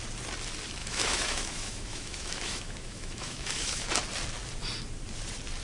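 Fabric of a shelter half rustling in several short bursts as it is handled and spread out.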